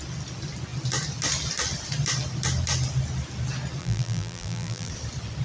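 A ladle clinking against a glass serving bowl and the cooking pan while curry is spooned out: a run of light clicks in the first half, then two more near the end, over a faint low hum.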